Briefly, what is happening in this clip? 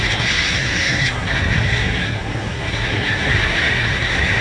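Steady rush of wind buffeting the microphone and water spray hissing off a water ski as it is towed at racing speed over a boat's wake.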